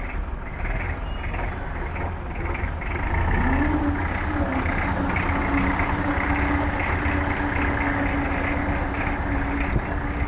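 Voltas forklift's engine running as the forklift is driven, revving up about three and a half seconds in and then holding a higher, steady note.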